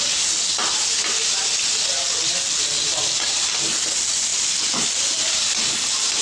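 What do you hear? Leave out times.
Sliced onions sizzling in hot oil in a wok, with a metal spatula scraping and clicking against the pan as they are stirred.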